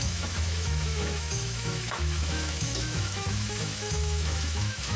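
Pork, squash and string beans in coconut milk sizzling in a pan as they are stirred, with a sharp click about two seconds in.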